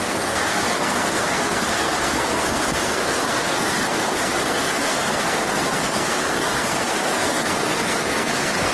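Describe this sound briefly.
Stream water pouring over a small weir and rushing over rocks: a steady, even rush with no pauses.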